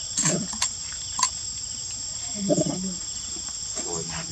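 Steady high-pitched insect chorus of crickets or cicadas, with a few light ticks and brief low sounds over it.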